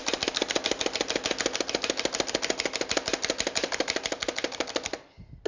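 Hand-pressed plunger food chopper chopping garlic cloves: a fast, even run of plastic clicks and clacks, about eight a second, that stops about four and a half seconds in, followed by a couple of separate knocks.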